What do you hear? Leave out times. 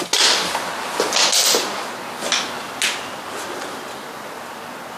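Footsteps and knocks on wood as someone climbs steps onto a timber floor.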